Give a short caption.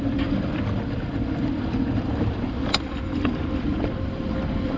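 Bass boat's outboard motor running at idle as the boat creeps forward, a steady low rumble with wind buffeting the microphone.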